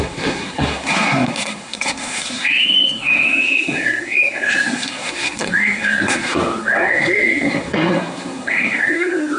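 A person whistling a tune in short notes that swoop up and then hold, over scattered knocks and clatter; a sharp knock about eight seconds in is the loudest sound.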